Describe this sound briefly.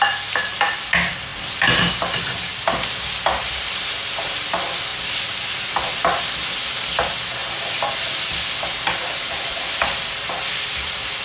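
Chopped onion sizzling in hot olive oil in a nonstick wok, with a steady hiss, while a wooden spatula taps and scrapes the pan as it is stirred.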